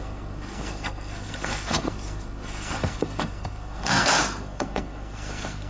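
Paper being handled on a desk: soft rustling and small taps, with one louder, brief rustle about three and a half seconds in.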